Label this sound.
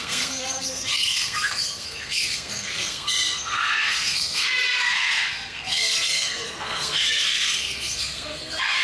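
parrot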